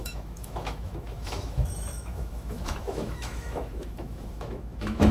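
Scattered soft clicks and knocks of a door being unlatched and opened, with a louder thump about five seconds in.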